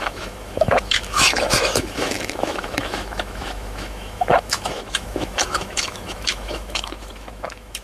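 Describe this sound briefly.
Close-up mouth sounds of eating chicken adobo and watermelon.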